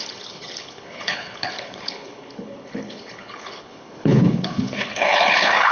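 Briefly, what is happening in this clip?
Water poured into an aluminium pressure cooker over spice-coated mutton pieces, with faint splashing.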